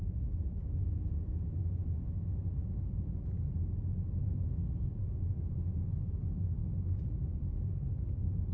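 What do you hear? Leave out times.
Steady low road and engine rumble heard from inside a moving vehicle's cabin. A vehicle horn sounds over it.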